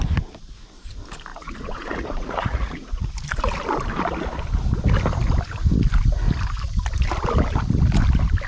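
Kayak being paddled: irregular splashing and sloshing of the paddle in the water, over a steady low rumble.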